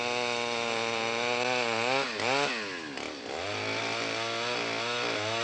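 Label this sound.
chainsaw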